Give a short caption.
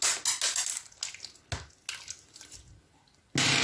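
Glossy clear slime being stretched and squished by hand, making wet, sticky clicks, pops and crackles.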